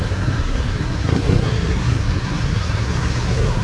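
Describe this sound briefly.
Motorcycle engine running steadily at low speed while the bike creeps through slow traffic, with surrounding traffic noise. The sound is a constant low engine note with no revving.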